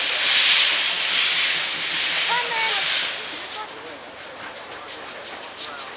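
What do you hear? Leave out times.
Polish Slask class 0-8-0T steam tank locomotive letting off steam in a loud hiss.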